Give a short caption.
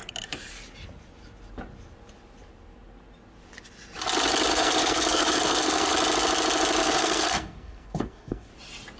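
Speedway SW-1341VS compound-feed, cylinder-bed industrial sewing machine stitching through Naugahyde.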